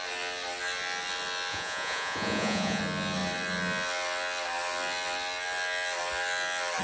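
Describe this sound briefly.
Wahl cordless pet clipper buzzing steadily as it shaves a Persian cat's long coat.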